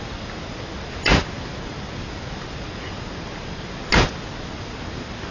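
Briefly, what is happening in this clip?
Tennis rally: a tennis ball is struck by strung rackets and bounces on the hard court, giving four sharp pops.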